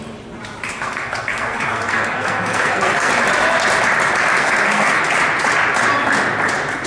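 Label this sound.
applause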